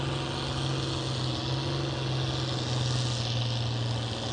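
Farm tractor's diesel engine running at a steady, unchanging pitch under heavy load as it drags a weight-transfer pulling sled.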